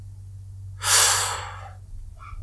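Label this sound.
breathing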